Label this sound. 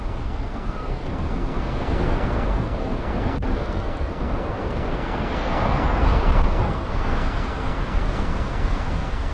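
ocean surf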